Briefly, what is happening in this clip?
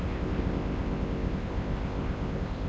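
Steady machine hum and hiss, with a constant low drone, like a fan or air conditioner running.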